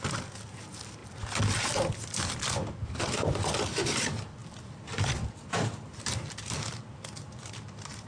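Plastic shrink wrap crinkling and a cardboard trading-card box being torn open, then foil card packs pulled out and spread on a mat, in a handful of separate rustles and tearing sounds with quiet gaps between.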